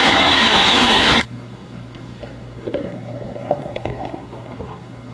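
Personal blender running loudly, blending a smoothie, then cutting off suddenly about a second in. After it the smoothie is poured into a tall glass, a faint pouring sound whose pitch rises as the glass fills.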